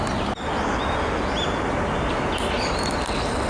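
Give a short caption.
Outdoor ambience of small birds chirping on and off over a steady background hiss, with a low rumble underneath.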